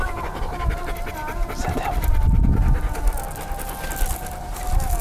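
A large dog-like canine panting close to the microphone, with a faint wavering tone underneath. A single low thump about two seconds in is the loudest sound.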